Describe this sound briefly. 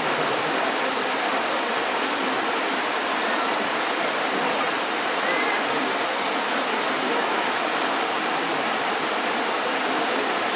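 Waterfall pouring over a rock ledge: a steady, even rush of falling water.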